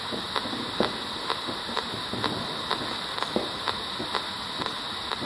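P-SB7 Spirit Box sweeping the AM radio band: a steady hiss of radio static with a thin high whine, broken by a sharp click about twice a second as the set jumps to each next station.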